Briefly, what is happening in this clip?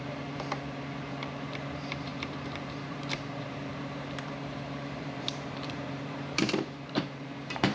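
Steel automatic-transmission clutch parts clink and knock now and then as they are handled and set down on a steel workbench.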